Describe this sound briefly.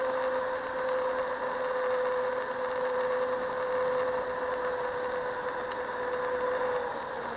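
Xiaomi Mijia M365 electric scooter riding along: a steady whine from its hub motor, slowly sinking in pitch, over wind and road noise.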